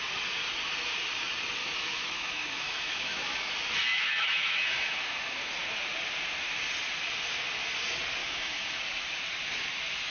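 Steady hiss of factory machinery running, with a louder burst of hiss lasting about a second around four seconds in.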